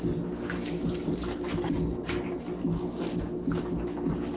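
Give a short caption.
Hands squeezing and mixing sticky cornmeal dough for ablo in a plastic bowl.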